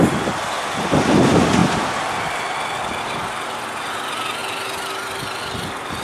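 Gusts of wind buffeting the microphone in the first two seconds, then the faint wavering whine of an Axial RC Jeep Cherokee truck's electric motor as it drives across snow.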